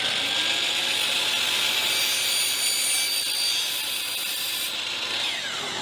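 Electric miter saw switched on, its motor whining up to speed and then cutting through the plastic roadbed of a Bachmann EZ Track section, its rails removed. Near the end the saw is switched off and spins down with a falling whine.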